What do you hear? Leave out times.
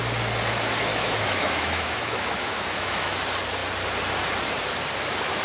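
Floodwater rushing and churning down a walled river channel, the river in spate after heavy rain.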